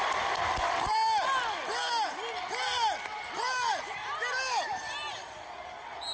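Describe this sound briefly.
Crowd noise in a school gym during a basketball game.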